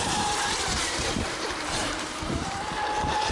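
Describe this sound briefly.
Gusty wind buffeting the microphone over the faint, steady whine of fast electric model racing boats running on the lake.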